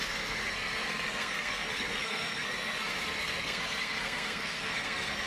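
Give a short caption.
Band sawmill running steadily, its blade sawing lengthwise through a large mahogany log, with a steady high whine over the cutting noise.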